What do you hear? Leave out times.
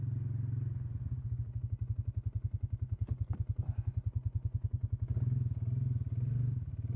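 Farm bike engine running at low revs.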